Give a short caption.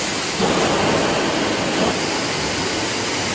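Steady rushing din of factory machinery in a gauze production hall.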